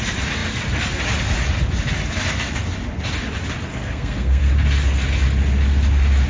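Wind rushing over the phone's microphone outdoors, with a heavier low rumble for about two seconds past the middle.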